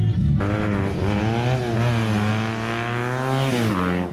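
A motorcycle engine running past at steady revs, its pitch falling sharply near the end as it goes by.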